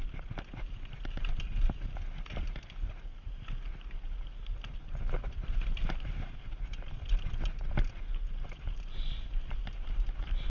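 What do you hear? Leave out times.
Mountain bike riding over a rocky gravel singletrack: tyres crunching over stones, with frequent sharp rattles and knocks from the bike over the bumps. A steady low wind rumble on the camera's microphone runs underneath.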